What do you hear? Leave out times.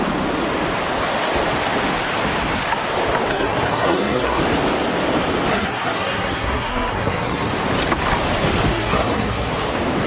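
Rushing creek whitewater heard close up from a kayak running a boulder rapid: a loud, steady roar of tumbling water, with rumble on the microphone.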